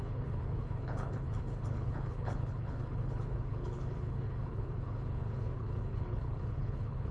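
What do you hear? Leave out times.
Semi truck's diesel engine idling steadily, a low even rumble, with faint scattered clicks and taps over it.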